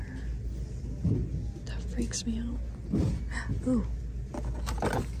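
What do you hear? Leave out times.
Handling noise from a phone held while shopping: a few short knocks and rustles as items are taken off the pegboard, over a steady low hum, with faint murmured speech.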